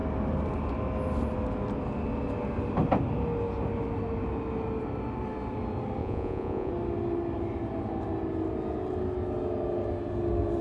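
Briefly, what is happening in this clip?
Toyo GTO-VVVF inverter and traction motors of a Tokyu 1000 series train, heard from inside the car directly above the motor: several whining tones slowly falling in pitch as the train slows under electric braking, over steady wheel and rail rumble.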